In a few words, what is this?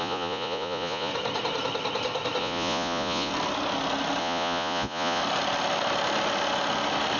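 diesel engine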